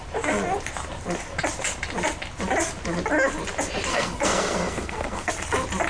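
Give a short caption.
Newborn Labrador puppies nursing: many small wet suckling clicks and smacks with little grunts.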